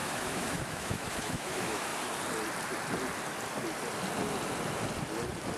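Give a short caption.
Torrential thunderstorm rain pouring down, with wind buffeting the microphone.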